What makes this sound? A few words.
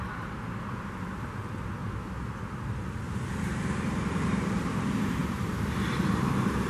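traffic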